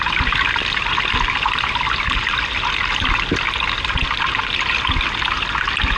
Soundscapes > Nature
020 BOTANICO FOUNTAIN HIDROPHONE 2 SMALL
fountain, water, hydrophone